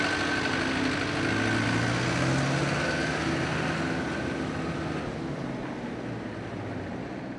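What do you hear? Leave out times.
Small cargo truck driving past on a dusty road.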